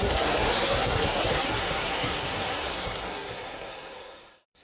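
A motorcycle's radiator cooling fan running with a steady rush of air over a gusty low rumble. The sound fades out over the last two seconds.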